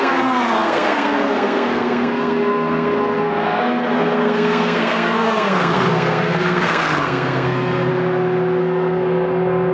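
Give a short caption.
Endurance race cars (prototype Hypercars and a GT car) driving past at racing speed, their engines howling.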